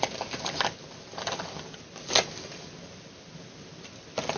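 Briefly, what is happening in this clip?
Small plastic toy figures clicking and rustling as they are rummaged through by hand in search of one piece.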